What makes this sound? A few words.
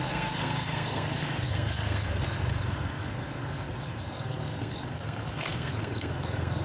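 insect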